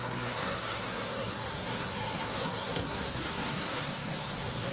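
A motor vehicle engine running close by, with steady low tones under a loud wash of traffic noise.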